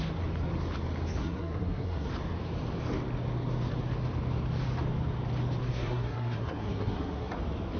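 Steady low hum of a running motor or engine, its pitch shifting slightly and easing off near the end, with faint scattered clicks.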